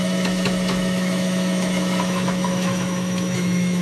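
Electric juice extractor's motor running steadily with an even hum as turmeric root is fed through, with a few light ticks.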